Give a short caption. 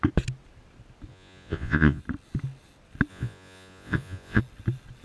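About a dozen irregular knocks and slaps aboard a small fishing boat riding a chop, sharp and uneven in loudness, over a faint steady hiss.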